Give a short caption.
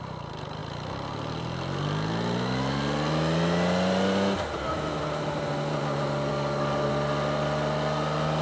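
Yamaha MT-09's three-cylinder engine idling steadily.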